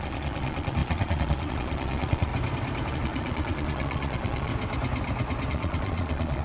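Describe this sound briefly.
Vintage Marshall single-cylinder two-stroke diesel tractors driving past one after another, each engine beating out a fast, even rhythm.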